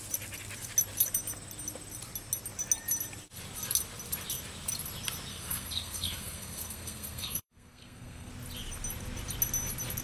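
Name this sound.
dog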